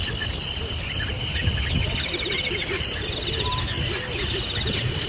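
Bush ambience: steady insect trilling, made up of crickets and other insects, with scattered short bird chirps and a run of soft low repeated calls in the middle.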